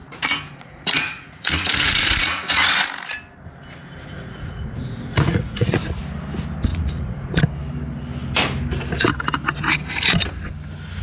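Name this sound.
impact wrench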